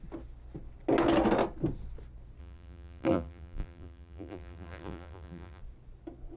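Small embroidery scissors snipping the connecting threads between chain-pieced fabric pieces, with light fabric handling: faint snips, a louder handling noise about a second in, and a sharp click about three seconds in.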